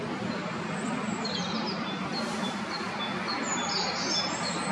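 Small songbirds chirping: a few quick falling notes, then a run of short high chirps. A steady low background hum runs underneath.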